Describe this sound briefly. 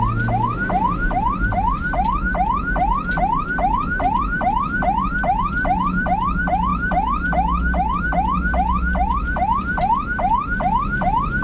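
Emergency vehicle siren on a fast yelp setting.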